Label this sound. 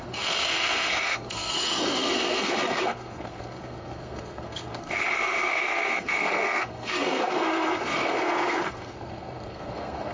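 wood lathe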